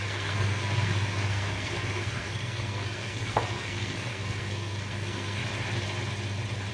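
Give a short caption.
Arçelik 8120 PMG front-loading washing machine on its rinse cycle: the drum turning wet laundry over a steady motor hum, with a hissing, water-like swish.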